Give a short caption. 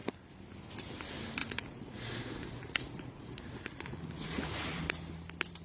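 Kiln-dried kindling burning hard in a metal ice-bucket fire pit: fire crackling with frequent irregular sharp pops and snaps, several much louder than the rest, over a low rush of flame.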